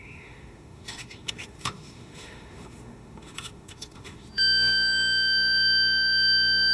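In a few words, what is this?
multimeter beeper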